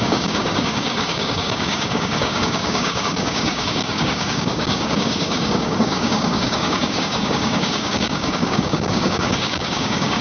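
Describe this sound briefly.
Steam train hauled by LNER A4 Pacific 4464 Bittern running at speed, heard from the carriage directly behind the locomotive: a steady, unbroken noise of the train on the rails.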